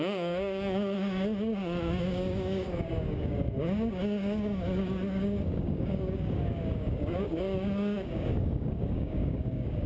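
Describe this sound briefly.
KTM 125 SX two-stroke single-cylinder engine revving hard under racing throttle, its pitch climbing through each gear and dropping back at the shifts and when the throttle is shut for corners, heard from the rider's helmet.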